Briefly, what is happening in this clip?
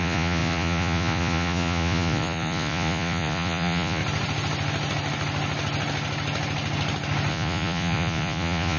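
Band sawmill running with a steady, loud drone, its band blade sawing along an old teak log.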